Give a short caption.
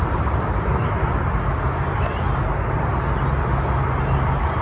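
Steady outdoor background rumble with faint, high bird chirps now and then.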